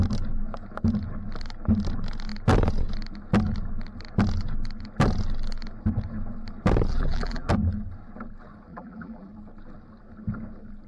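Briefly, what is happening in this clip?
Outrigger canoe sprint paddling.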